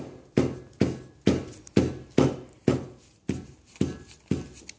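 Dot marker dabbed onto paper on a tabletop: a steady run of taps about two a second, the last few lighter.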